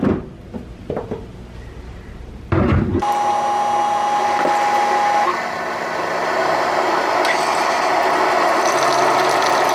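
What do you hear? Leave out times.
Plastic knocks and handling as the water reservoir is set back on a Keurig coffee maker.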